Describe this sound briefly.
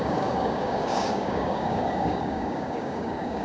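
Electric city tram passing on street rails.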